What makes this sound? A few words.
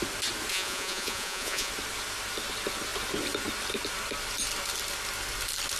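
ladle and bowl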